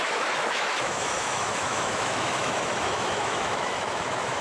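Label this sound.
vehicle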